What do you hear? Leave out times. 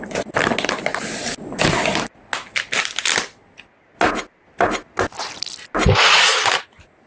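Kitchen chores up close: running tap water, dishes and cutlery clattering in a metal sink, and rustling and scraping.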